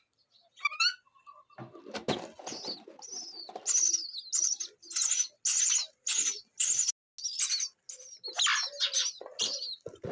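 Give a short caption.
Common myna nestlings begging for food with rapid, high-pitched chirps while being fed.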